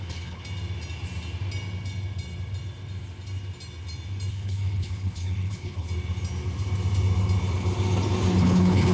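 GE AC44i and Wabtec ES44ACi diesel-electric locomotives hauling an empty ore train, their engines running with a deep steady drone that grows steadily louder as they approach and draw alongside, loudest near the end.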